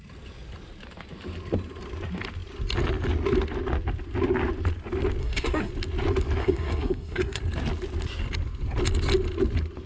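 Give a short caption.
Mountain bike descending a rocky dirt trail: a heavy steady rumble with the knobby tyres crunching over loose stones, and frequent sharp clatters and knocks as the bike rattles over rocks.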